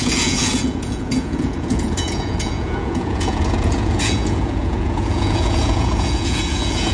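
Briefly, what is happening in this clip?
Freight wagons rumbling past.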